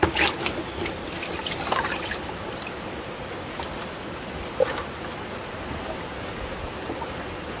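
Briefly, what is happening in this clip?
Water simmering in an aluminium pot of green vegetable stalks over a wood fire: a steady faint bubbling hiss.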